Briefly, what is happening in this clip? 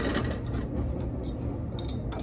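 Metal wrenches clicking and clinking against the brass and copper fittings at a walk-in cooler's refrigerant solenoid valve as they are set on a flare nut, over a steady low hum.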